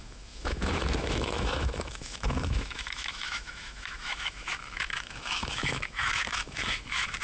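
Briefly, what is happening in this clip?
Hands crushing and crumbling dried clumps of dyed Comet cleanser powder ("comet dust"): a dry, crisp crunching and crackling made of many small crunches.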